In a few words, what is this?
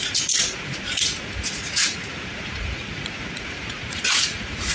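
throttle grip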